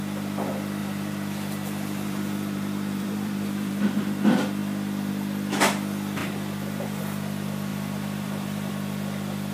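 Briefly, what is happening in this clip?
Steady low mains hum of an aquarium pump running.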